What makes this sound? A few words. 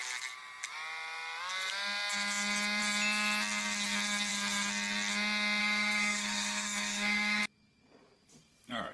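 rotary tool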